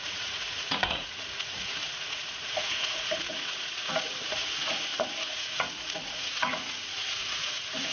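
Chopped white onion and spring onion sizzling in oil in a non-stick frying pan, stirred with a wooden spoon. Over a steady sizzle, the spoon scrapes and taps against the pan repeatedly, more often from about three and a half seconds in.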